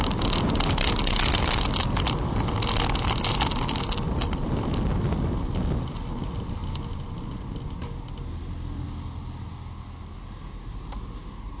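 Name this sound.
wind noise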